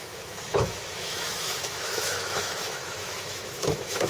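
Handheld camcorder handling noise: one sharp thump about half a second in, then a steady rustle and a few lighter knocks near the end.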